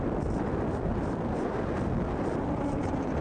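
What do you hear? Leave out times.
Steady rushing wind and motor noise heard from the onboard camera of an electric RC plane with a brushless motor.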